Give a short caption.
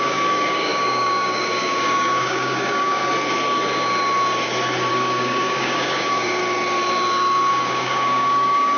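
Royal 883 upright vacuum cleaner running while being pushed over carpet: a steady high motor whine over a loud rush of air.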